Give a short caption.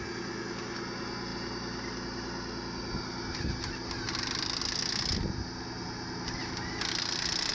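Impact wrench rattling in three short bursts.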